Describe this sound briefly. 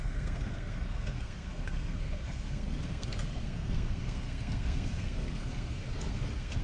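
Off-road jeep driving slowly over a rough, rocky dirt track: a steady low engine and road rumble, with scattered knocks and rattles from the body as it goes over the bumps.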